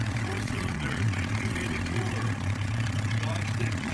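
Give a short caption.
A 1984 Dodge Daytona Turbo Z's turbocharged 2.2-litre four-cylinder engine idling steadily.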